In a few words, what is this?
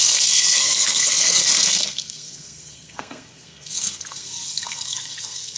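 rice washing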